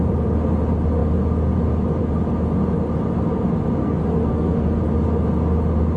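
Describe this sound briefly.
Steady cabin drone of an Airbus A321 airliner in cruise flight: jet engine and airflow noise, a constant low hum with a few steady tones over it.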